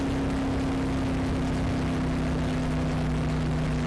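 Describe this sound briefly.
Stock car's V8 engine heard from inside the cockpit, very loud and continuous, its pitch slowly falling as the car slows toward pit road.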